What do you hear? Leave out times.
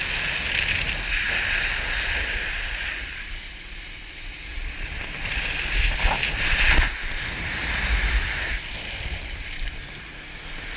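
Wakeboard skimming across the water with rushing spray, under steady wind buffeting the action camera's microphone.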